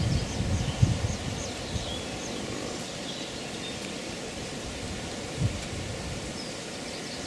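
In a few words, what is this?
bird ambience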